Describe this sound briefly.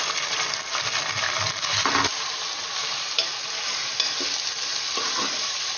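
Raw chicken pieces going into hot oil and browned onions, sizzling as soon as they go in, while a steel ladle stirs them with scattered scrapes and taps against the non-stick pan.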